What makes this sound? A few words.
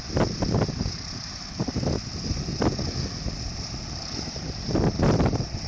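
aircraft engine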